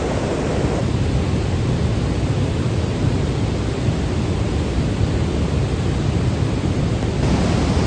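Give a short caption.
Flood-swollen mountain river rushing over boulders in whitewater rapids: a steady, unbroken rush of water.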